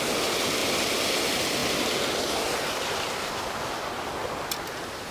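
Steady rushing of water pouring over a sewage-plant outfall spillway into a creek pool, growing a little quieter toward the end, with a couple of faint clicks near the end.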